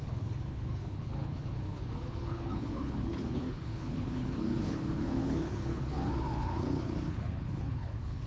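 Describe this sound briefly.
Busy street ambience: a steady low rumble of traffic from running and passing vehicles, with passers-by talking.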